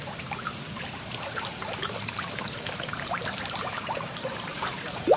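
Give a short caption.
A crowd of pond fish splashing and churning at the water's surface in a feeding frenzy.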